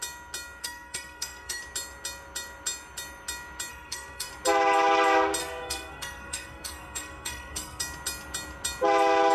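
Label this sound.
freight train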